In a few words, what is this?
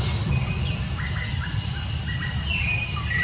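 bird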